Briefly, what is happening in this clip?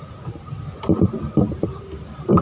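Dull knocks and bumps on a small wooden boat as a handline is worked by hand.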